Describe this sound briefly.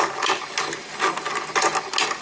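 Archimedes Model D mechanical calculator's crank being turned, its stepped drums rotating.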